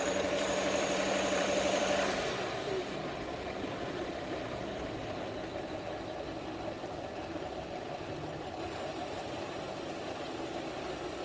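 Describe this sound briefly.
Busy Bee mini lathe running, its motor fed through a variac, the chuck spinning while the tool cuts a metal workpiece and peels off curled chips.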